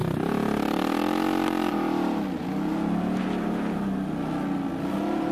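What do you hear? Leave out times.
Motorcycle engine running with the rider on board, its pitch rising and falling with the throttle.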